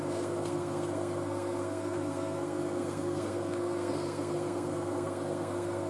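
Steady low hum, even in level and pitch.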